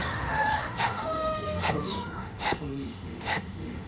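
A cleaver chopping pickled greens on a wooden chopping board, five strikes a little under a second apart. A rooster crows in the background during the first half.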